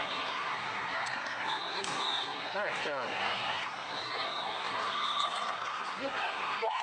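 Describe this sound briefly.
Busy volleyball tournament hall: many overlapping voices, volleyballs being hit and bouncing on the courts, and sneakers squeaking on the court floor, in a large hall.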